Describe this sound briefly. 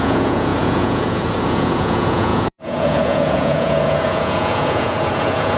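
Belt-driven wheat thresher threshing mustard, powered by a New Holland Ghazi 65 tractor's diesel engine: a steady machine drone with a held mid-pitched tone over the engine's low hum.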